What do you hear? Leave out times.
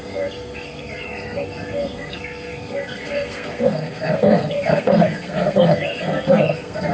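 Leopard giving its sawing call.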